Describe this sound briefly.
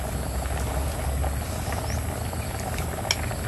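Soup bubbling steadily in a large pot over a portable gas stove, with occasional sharp clicks of spoon and chopsticks against a plate.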